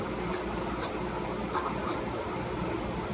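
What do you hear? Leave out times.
Pen nib scratching and ticking faintly on paper while inking lines over a pencil drawing, over a steady low hum.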